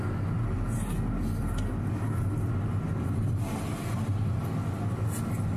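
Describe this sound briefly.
Steady road and engine noise of a car being driven, heard from inside the cabin: a continuous low rumble with a faint steady whine above it.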